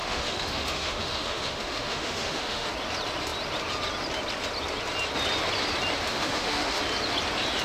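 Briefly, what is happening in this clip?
Train running along the rails.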